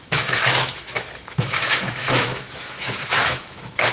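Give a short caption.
Hands squeezing and kneading wet shredded paper in a basin of water, a soft squelching as papier-mâché pulp is worked.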